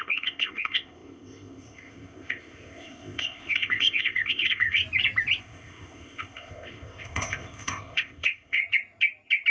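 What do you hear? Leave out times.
Sooty-headed bulbul (trucukan) calling: bursts of rapid, chattering chirps.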